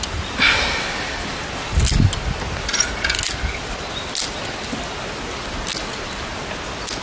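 Hand scissors snipping through green plant stems: about half a dozen sharp snips at uneven intervals, with a short rustle of the stems about half a second in. There is one dull knock about two seconds in.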